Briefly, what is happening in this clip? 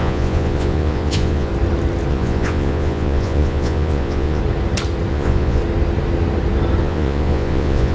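A steady low background hum with a constant tone underneath, broken by a few short sharp clicks of eating by hand: chewing and mouth smacks on rice and fish.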